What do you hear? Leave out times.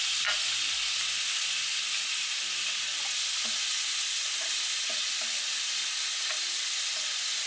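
Carrot and sweet-pepper strips sizzling steadily in a frying pan of hot vinegar.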